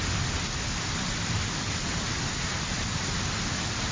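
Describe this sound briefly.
Steady rush of a waterfall pouring down onto rocks and a shallow pebbly pool at close range, with spray spattering down.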